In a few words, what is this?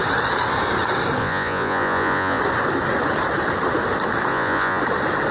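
ambient noise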